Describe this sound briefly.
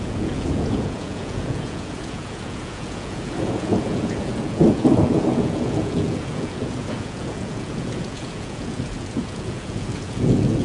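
Steady rainfall with thunder rumbling again and again over it.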